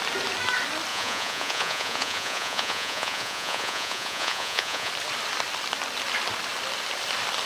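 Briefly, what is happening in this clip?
Steady rain falling on hard rock and concrete surfaces, a continuous hiss scattered with many small drop ticks.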